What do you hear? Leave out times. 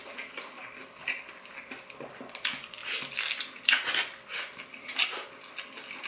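Close-up eating sounds of a person chewing and biting into sauce-glazed, extra-crispy fried chicken: short mouth clicks and crunches at irregular intervals.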